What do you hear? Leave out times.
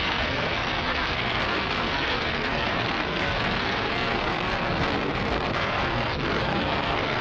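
Loud steady wind and propeller rush picked up by a camera riding on a radio-controlled flying wing in flight.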